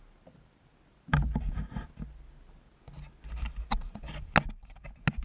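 Knocks, thumps and scraping on the hull of a small skiff, carried into the boat-mounted camera. The noise starts suddenly about a second in, with a few sharp knocks toward the end.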